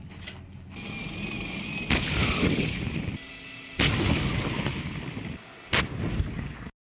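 Tank main gun firing three times, about two seconds apart: each shot a sharp crack followed by a long rumbling echo. The sound cuts off abruptly near the end.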